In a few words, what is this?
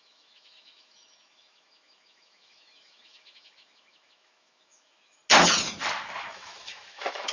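rifle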